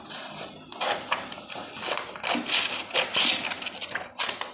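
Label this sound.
scissors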